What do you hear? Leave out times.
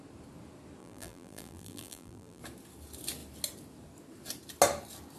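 Kitchen knife being sharpened, its blade drawn against metal in irregular short scraping strokes.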